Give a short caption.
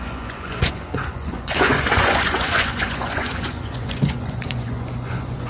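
A husky pawing and stamping in a plastic kiddie pool, the water sloshing and splashing in several bouts.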